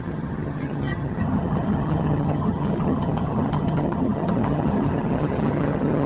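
Miniature 15-inch-gauge park railway train running, heard from aboard an open carriage. The wheels rumble steadily on the rails with scattered clicks, and the rumble gets louder about one and a half seconds in.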